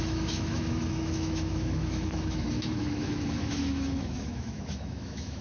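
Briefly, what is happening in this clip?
City bus engine and road rumble heard from inside the passenger cabin while the bus is moving.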